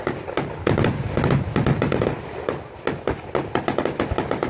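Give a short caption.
Aerial fireworks firing and bursting in quick succession: a stream of sharp bangs and crackles.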